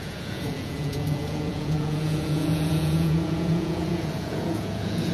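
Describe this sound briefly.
Cabin sound of a PTZ-5283 trolleybus on the move.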